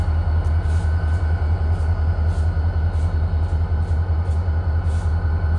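EMD GP40-2 diesel locomotive engine running steadily at close range: a deep, evenly throbbing rumble with a faint steady whine above it.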